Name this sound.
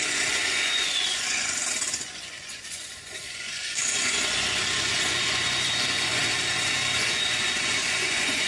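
jackhammer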